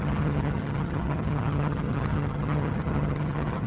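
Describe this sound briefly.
Ski-Doo Expedition Xtreme snowmobile running along a trail, its engine note easing down and climbing back up several times as the throttle changes, over a steady rush of noise.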